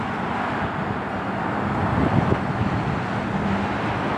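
Steady street traffic noise as cars and a delivery truck drive through, with a low engine hum for a second or two in the middle.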